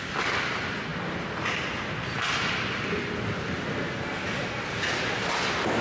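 Ice hockey play close to the goal: skate blades scraping and cutting the ice, with a few sharp scrapes and knocks of sticks and puck about a half, two and a half and five and a half seconds in, over the steady noise of the rink.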